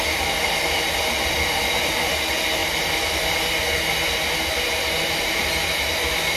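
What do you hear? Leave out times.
Diesel train running steadily, close by: a constant low engine rumble with several steady whining tones above it, unchanging in level throughout.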